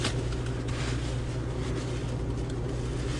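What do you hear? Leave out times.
A wet sponge loaded with dish soap and baking soda is squeezed and scrubbed against a sink, making repeated soft scrubbing and squishing strokes as the mix foams up. A steady low hum runs underneath, with a couple of sharper clicks.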